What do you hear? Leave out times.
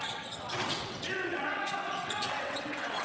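A basketball being dribbled and bouncing on a hardwood gym floor, with repeated sharp impacts, mixed with players' voices calling out.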